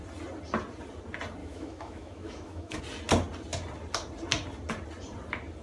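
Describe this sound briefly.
Soft yeast dough being kneaded by hand in a plastic bowl, with irregular sharp pops and squelchy snaps as air pockets are pressed out, a few much louder than the rest. The cook takes these noises as a sign the dough has come out just right.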